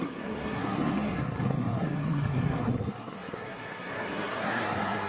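Motor vehicle engine running on the road with road noise. The engine note drops about three seconds in, then builds again.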